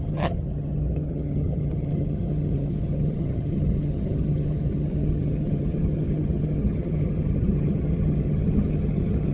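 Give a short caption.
Boat motor running steadily with a constant low hum.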